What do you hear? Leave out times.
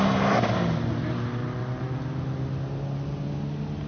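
A car driving past on a wet road.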